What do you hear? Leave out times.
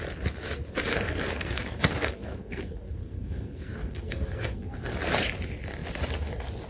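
Crinkling and crunching handling noises with scattered clicks.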